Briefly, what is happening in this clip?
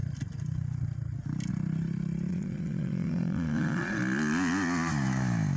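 Motocross dirt bike engines revving as the bikes ride the dirt track, the pitch rising and falling with the throttle.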